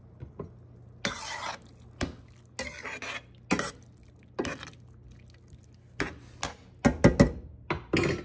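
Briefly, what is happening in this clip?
Kitchenware clattering at a stainless-steel cooking pot of broth.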